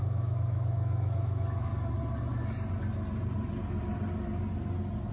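Canadian Pacific diesel-electric freight locomotives passing close by, their engines running with a loud, deep, steady drone.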